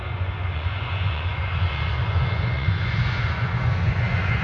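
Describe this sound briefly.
Jet engines of a Boeing 737-800 on the runway at high power.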